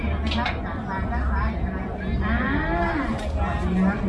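Voices at a busy food stall, with one drawn-out voice rising and falling in pitch about two and a half seconds in. A few sharp clinks come through, and a steady low hum runs underneath.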